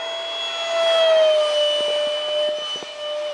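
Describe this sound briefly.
70mm electric ducted fan of a foam RC jet whining in flight.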